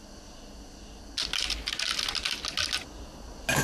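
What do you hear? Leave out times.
An orange half squeezed by hand, its juice crackling and dripping into a glass of ice.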